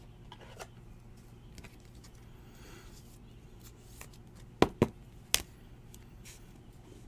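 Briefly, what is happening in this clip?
Trading cards being handled over a steady low hum.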